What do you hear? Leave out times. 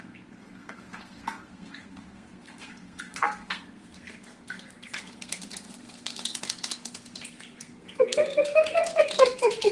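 Ducklings splashing in a shallow metal pan of water and scrambling across a wet floor.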